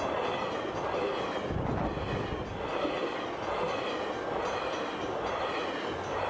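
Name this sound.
train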